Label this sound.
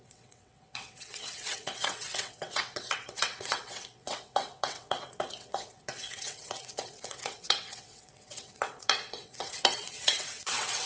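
cabbage mixing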